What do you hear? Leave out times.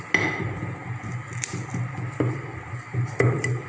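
Hand rammer tamping green moulding sand into a foundry moulding box: a series of dull, irregularly spaced knocks, about eight in all.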